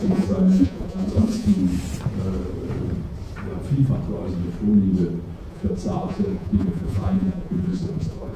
Mohrenstr., gsg, Simmel - Mohrenstr., gsg, Simmel, 7